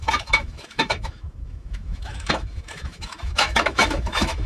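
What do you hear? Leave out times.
Hand tools working stuck bolts on a Massey Ferguson TO-35's front bolster: an irregular run of wrench clicks and clinks of metal, with short quick clusters of clicks now and then.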